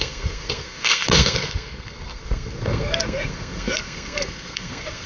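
Two sharp gun blasts from Prangerstutzen, heavy ceremonial guns fired with black-powder blanks, a quarter second apart. The second is the louder and trails off in a rumbling echo.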